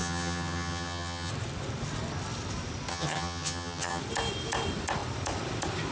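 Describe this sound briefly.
Meat cleaver chopping roast pork on a chopping block.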